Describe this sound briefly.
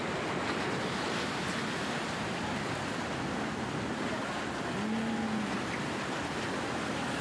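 Flash flood of mud, water and debris rushing past close by: a loud, steady roar of churning floodwater.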